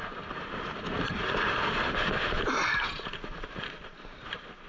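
Handling of a freshly hauled magnet-fishing find: a heavy rusty metal pulley wheel and its rope knocked and scraped about on concrete, with a sharp knock about a second in and a louder scrape near three seconds.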